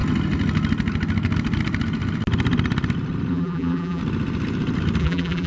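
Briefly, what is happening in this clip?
Kubota two-wheel walking tractor's single-cylinder diesel engine running under load as it pulls a trailer loaded with rice sacks.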